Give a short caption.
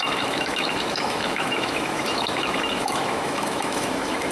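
Liquid poured in a thin stream from one glass beaker into another, trickling and dripping into the liquid below.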